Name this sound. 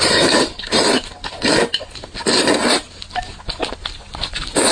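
slurping noodles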